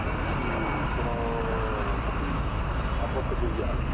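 People talking at a gate, over a steady low outdoor rumble.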